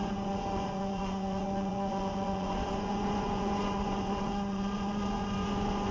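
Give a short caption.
Brushless electric motor and propeller of an RC flying wing, heard from a camera on board.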